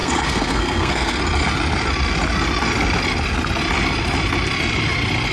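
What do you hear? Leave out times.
Outdoor seafront street ambience: a steady low rumble with faint, steady high-pitched tones above it and a few faint short sounds here and there.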